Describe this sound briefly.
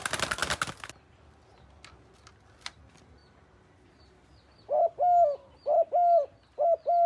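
Spotted doves cooing.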